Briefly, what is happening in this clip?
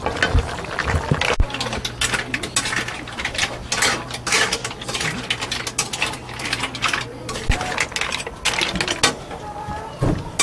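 A spatula stirring mussels, shrimp and sweet-corn chunks in a metal wok, with irregular clinks and scrapes of the spatula and shells against the pan.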